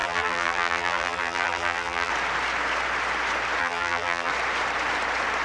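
Audience applauding steadily and loudly.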